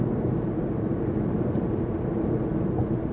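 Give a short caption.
Steady road and engine noise of a car cruising, heard inside its cabin: a constant drone of tyres on asphalt and the engine.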